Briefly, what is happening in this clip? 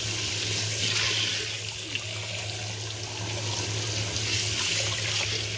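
Kitchen tap running into a sink while a whole raw chicken is rinsed under the stream. The splashing swells and eases as the bird is moved in and out of the water.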